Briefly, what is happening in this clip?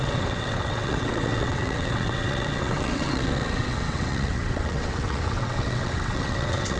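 Adventure motorcycle engine running steadily while being ridden.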